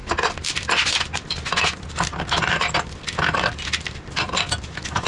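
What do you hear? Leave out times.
Pipe wrench turning a threaded galvanized steel elbow into a water pump's discharge port.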